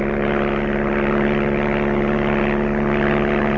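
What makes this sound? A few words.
airplane engine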